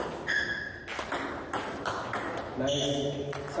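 Table tennis ball clicking sharply off the paddles and the table during a serve and return, a string of quick, uneven clicks.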